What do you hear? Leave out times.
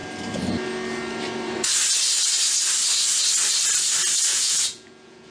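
Lathe spindle turning an aluminium air-cylinder end.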